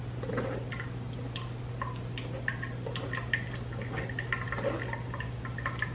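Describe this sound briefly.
Metal spoon scraping and tapping in a fine-mesh metal strainer, pressing ginger pulp so its juice drips into a glass jug below.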